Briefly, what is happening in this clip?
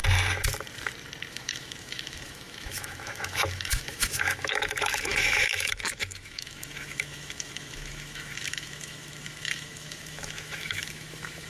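Muffled underwater sound picked up by a GoPro in its waterproof housing on a fishing line.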